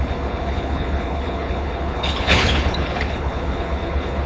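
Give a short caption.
Diesel freight locomotives running at idle, a low steady rumble.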